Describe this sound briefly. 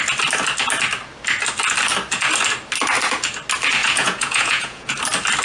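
Continuous fast typing on a Razer BlackWidow Ultimate (2014) mechanical keyboard.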